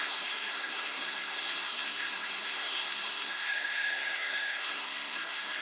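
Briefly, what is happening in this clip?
John Frieda Volume hand-held hair dryer running steadily, a rushing air stream with a faint steady whine, swelling briefly now and then as it is moved through the hair.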